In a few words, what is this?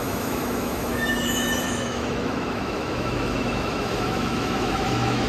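metro train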